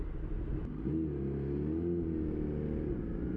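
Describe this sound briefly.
Kawasaki Ninja ZX-10R inline-four engine running at low road speed, its pitch rising and falling several times as the throttle opens and closes.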